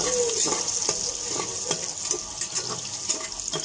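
Sliced onions sizzling in hot oil in an aluminium pressure cooker, frying toward brown, with a ladle scraping and knocking against the pot as they are stirred.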